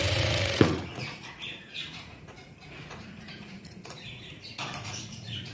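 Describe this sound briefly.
Sewing machine running in two bursts of steady stitching, topstitching cotton fabric.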